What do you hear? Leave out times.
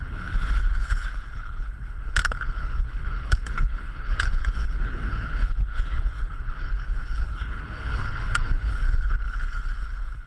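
Wind rushing over the camera microphone and skis carving on snow during a fast slalom run, with a few sharp knocks along the way.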